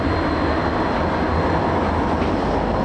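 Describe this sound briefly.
A Freightliner Class 66 diesel locomotive passes with its engine running.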